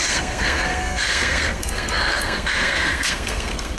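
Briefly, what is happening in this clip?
A person breathing heavily and unevenly in gasps, over a steady low rumble.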